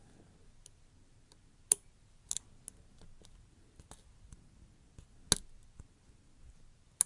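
Lock pick and tension wrench working the pin tumblers of a brass pin-tumbler cylinder lock: scattered sharp metallic clicks, the loudest about one and a half seconds in and another strong one about five seconds in, with fainter ticks between.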